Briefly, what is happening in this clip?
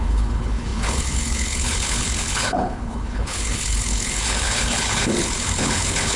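Acoustic guitar lying flat and being mechanically agitated: faint mechanical clicking and rattling against its strings and body.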